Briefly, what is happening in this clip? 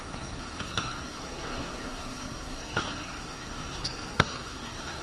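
A volleyball struck by a hand.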